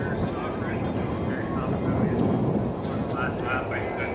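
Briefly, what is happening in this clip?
Steady, loud rumble of wind and handling noise on the camera's microphone, with people talking faintly behind it.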